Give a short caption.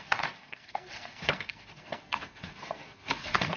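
Paper flour bag rustling and crinkling as flour is scooped and scraped out with a measuring cup, mixed with light clicks and knocks of kitchen utensils.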